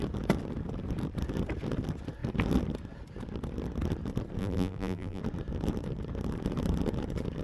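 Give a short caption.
Mountain bike ridden up a rocky climb, heard from a camera on the bike or rider: a steady low rumble of tyres and wind on the microphone, with a few sharp knocks as the bike strikes rocks.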